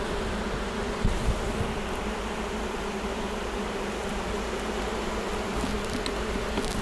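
Steady buzzing hum of a calm honeybee colony over an open hive, with a couple of faint clicks near the end.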